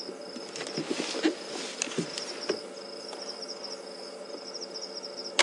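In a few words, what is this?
camera shutter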